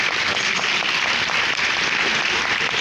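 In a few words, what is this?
crowd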